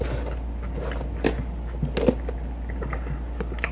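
A few scattered light clicks and taps as a small cardboard box is picked up and handled.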